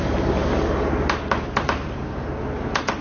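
Sharp metallic clicks and clanks from the steel mesh gate of an old counterweighted freight elevator being handled, in two short clusters of knocks over a low steady rumble.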